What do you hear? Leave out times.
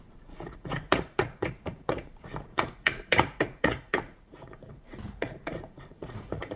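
Knobs on a Scotty 1025 downrigger gunnel mount being unscrewed by hand.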